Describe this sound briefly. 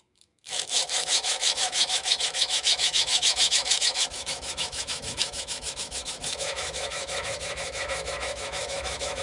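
Hand sanding of the steel body of a 1930s Adriance adjustable wrench: sandpaper rubbed in rapid back-and-forth strokes over metal held in a vise.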